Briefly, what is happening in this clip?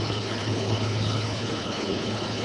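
Roller-type plywood saw cutting machine running: a steady low motor hum with faint constant high tones over an even mechanical noise.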